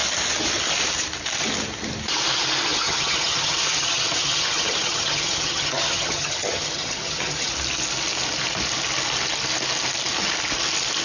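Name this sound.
frying food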